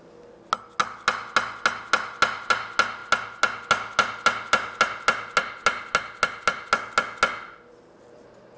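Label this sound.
hammer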